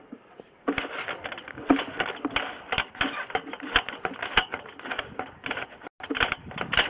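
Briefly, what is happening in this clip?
Push-cable sewer inspection camera being fed down a drain line: a rapid, irregular clatter of clicks and knocks as the cable and camera head are pushed along.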